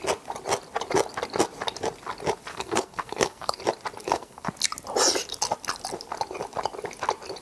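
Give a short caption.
Close-miked eating of seafood jjajang noodles: wet chewing with rapid lip smacks and clicks all through.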